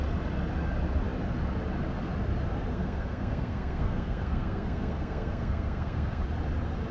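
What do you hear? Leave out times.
Steady city traffic noise from the roads below: a continuous low drone of engines and tyres with no single vehicle standing out.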